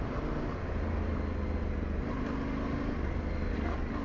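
Yamaha Ténéré 700's parallel-twin engine running steadily under way, heard from the bike itself, with its note shifting slightly about halfway through.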